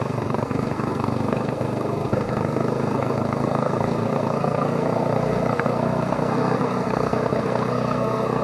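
Adventure motorcycle engine running at a steady, even pace while being ridden along a dirt road, with road and wind noise underneath.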